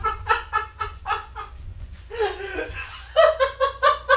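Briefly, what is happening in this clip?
A man laughing hard, in long runs of rapid ha-ha pulses.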